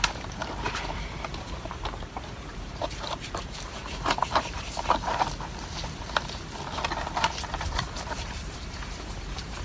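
A puppy being bathed in a plastic basin: faint scattered splashes and handling noises, with a few short whimpers in clusters near the middle and a little later.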